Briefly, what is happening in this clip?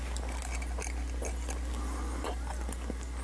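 Close-up chewing and crunching of candy-coated xylitol gum pellets, with scattered sharp clicks and clinks as the pellets knock against a glass tumbler. A steady low hum runs underneath.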